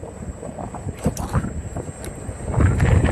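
Wind buffeting the camera microphone as an electric unicycle rides off, a low rumble that builds up loudly about two and a half seconds in. Before it, a few scattered clicks and knocks.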